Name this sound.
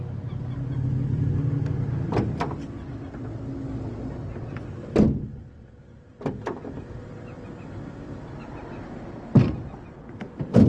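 car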